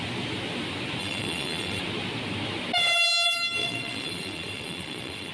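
KTM Komuter Class 92 electric train sounding its horn once, a short blast of under a second about halfway through, as it pulls away from the platform. Under it runs a steady low rumble of the train and station.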